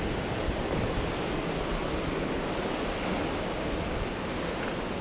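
Ocean surf breaking on the rocks at the foot of the cliffs, a steady wash of noise, with wind buffeting the microphone.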